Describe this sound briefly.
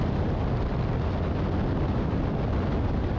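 Wind rushing over the microphone while riding the WMoto Gemma 125 scooter at speed.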